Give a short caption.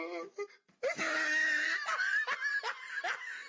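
High-pitched laughter.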